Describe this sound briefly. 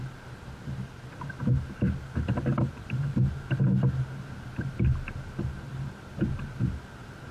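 Kayak on choppy water.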